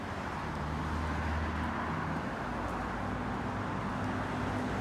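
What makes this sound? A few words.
traffic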